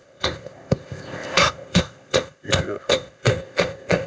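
Small hatchet chopping at a bamboo handle blank on a wooden block: about a dozen sharp chops, a few spaced out at first, then a steady beat of about three a second.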